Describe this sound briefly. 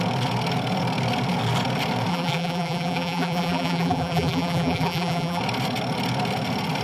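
Steady, loud road and traffic noise heard from a moving bicycle on a busy city avenue.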